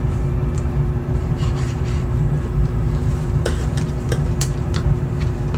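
Hands handling a knitted piece on knitting needles: soft rubbing of yarn and fabric, with a scattering of light clicks in the second half.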